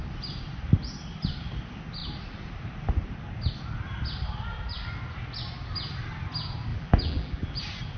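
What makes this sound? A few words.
bird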